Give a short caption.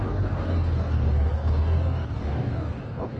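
Highway traffic noise close beside a heavy truck.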